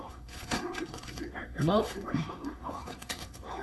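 Talking, broken by one sharp loud knock about three-quarters of a second in and a second, lighter knock near the end, the sound of a thrown object striking something hard.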